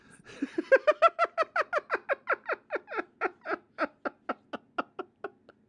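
A person laughing hard and helplessly, a long run of short breathy "ha" pulses about five or six a second. The laugh fades as the breath runs out.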